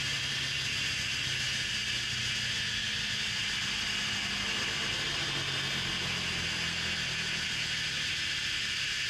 National Chi Nan University, 桃米里 - Traffic and Cicadas Sound
Cicadas cry, Bird sounds, Traffic Sound
Zoom H2n MS+XY
Puli Township, Nantou County, Taiwan, 16 May 2016, ~17:00